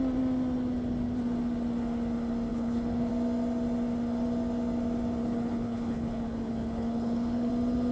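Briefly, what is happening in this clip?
Honda CB650R inline-four engine running under way at steady road speed.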